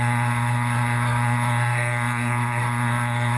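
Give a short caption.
Electric motor and propeller of a Dynam Cessna RC model plane, heard from a camera mounted on the airframe, running at a steady pitch.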